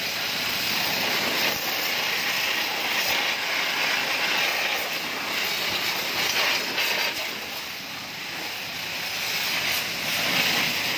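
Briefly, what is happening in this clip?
High-pressure washer spray hissing steadily as the jet hits a motorbike's rear wheel and exhaust.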